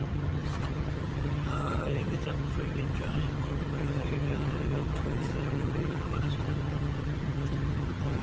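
A steady low rumble with a few light clicks and creaks from a foam takeout clamshell being handled, and a short voiced sound about one and a half seconds in.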